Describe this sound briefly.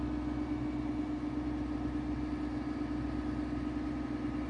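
Engine of a passenger boat running at a steady, unchanging pitch, heard from on board.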